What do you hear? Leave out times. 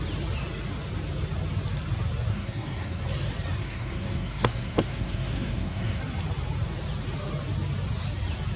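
Steady high-pitched droning of insects, over a low steady rumble.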